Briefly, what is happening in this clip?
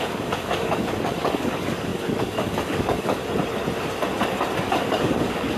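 Narrow-gauge train running along the line: a steady rolling rumble with the wheels clattering over rail joints in irregular clusters of clicks.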